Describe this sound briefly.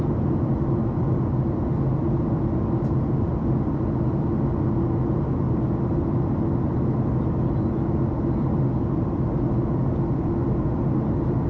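Steady cabin noise of a Boeing 737 MAX 8 in descent, heard at a window seat beside the wing: its CFM LEAP-1B turbofan and the rushing air blend into an even roar with a steady low hum.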